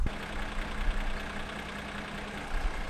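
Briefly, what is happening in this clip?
John Deere 4240 tractor's six-cylinder diesel engine running steadily at idle.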